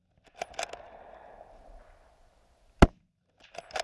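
A few sharp clicks and knocks with faint rustling between them, and one short, loud crack about three seconds in.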